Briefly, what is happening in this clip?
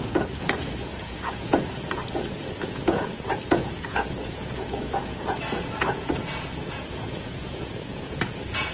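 Chopped spring onions sizzling in oil in a wok while a wooden spatula stirs them, its strokes knocking and scraping on the pan.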